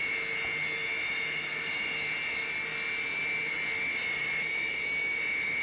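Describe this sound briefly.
Sukhoi Su-27 fighters' twin AL-31F turbofan jet engines running at idle: a steady high-pitched whine with a few fainter higher and lower tones over a constant hiss.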